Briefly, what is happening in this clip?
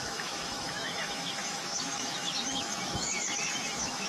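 Background birdsong: many small birds chirping in short, quick rising and falling notes, with a faint steady tone underneath.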